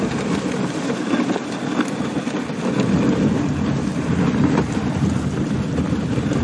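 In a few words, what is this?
dog sled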